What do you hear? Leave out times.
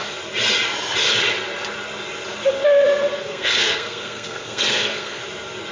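Steam escaping in short, irregular hissing puffs from a standing steam locomotive and steam wrecking crane.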